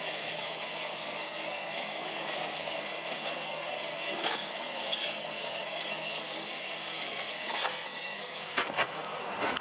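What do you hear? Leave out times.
Counter-stacker with paper interleaver running: a steady mechanical clatter of belts and mechanisms.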